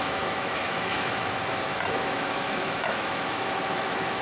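Two light metallic clinks, about a second apart, as the aluminum clutch basket is shifted into place on the aluminum supports and steel plate. They come over a steady background hum.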